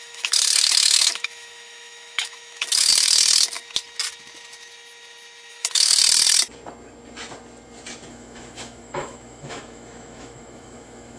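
Salt being sprinkled from its container over sliced cucumbers in a bowl: three short hissing bursts, each under a second and two to three seconds apart, followed by a few faint light clicks.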